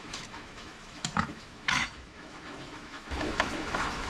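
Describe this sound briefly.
A few sharp metal clicks from handling a steel ball-bearing drawer slide.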